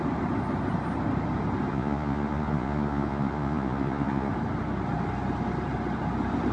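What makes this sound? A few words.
truck engine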